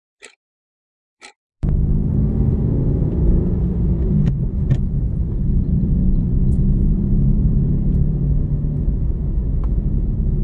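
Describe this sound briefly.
Car driving, heard from inside the cabin: a steady low engine and road rumble.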